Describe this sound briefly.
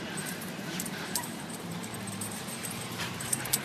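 A pit bull–type dog whimpering and whining in short calls, worked up and bucking about on the lawn.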